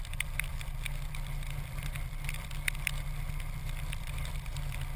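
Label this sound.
motorcycle engine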